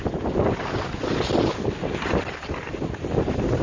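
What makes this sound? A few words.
skis on snow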